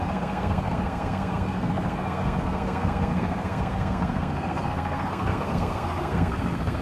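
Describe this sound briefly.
Engine running steadily at an even, low pitch.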